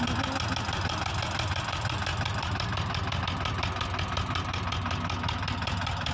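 Eicher 242 tractor's diesel engine running steadily, with a sharp regular knock about six times a second.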